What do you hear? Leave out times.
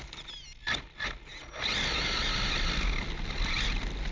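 An HPI E-Firestorm Flux electric RC monster truck driving hard over rough ground, heard from its onboard camera.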